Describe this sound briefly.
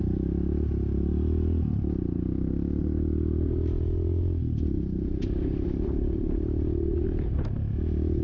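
2017 Suzuki DR200's single-cylinder four-stroke engine running through an FMF Q4 slip-on exhaust under way on a dirt trail, its note stepping up and down with throttle and gear changes. Occasional sharp clatter and knocks from the bike over the rough ground.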